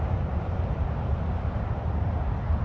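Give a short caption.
Steady rumble of heavy highway traffic from nearby I-95: an even, continuous drone strongest in the low end, with no single vehicle standing out.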